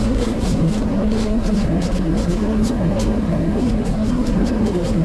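Big paintbrush scrubbing acrylic paint onto a stretched canvas in short, repeated scratchy strokes, a few a second, over a steady low hum.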